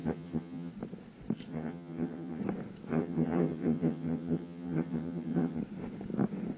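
Bicycle rattling as it is ridden, with irregular knocks a few times a second over a low rumble.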